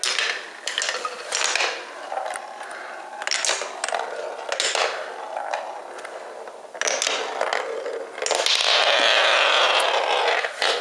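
A glass marble running through a wooden marble run: a series of sharp clicks and knocks as it drops through the blocks and hits the wooden curves, with rattling rolling between them. Near the end comes a longer, louder rolling run of about two seconds that stops suddenly.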